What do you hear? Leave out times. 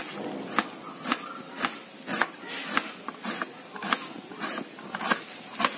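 Kitchen knife slicing onions on a plastic cutting board.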